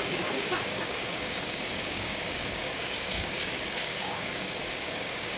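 Steady background hiss with a few light clicks, three of them close together about three seconds in.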